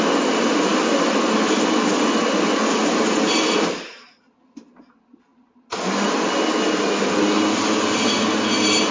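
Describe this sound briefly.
Countertop push-button blender running, loaded with red lentils, tomato, onion and bell pepper being ground into a thick batter.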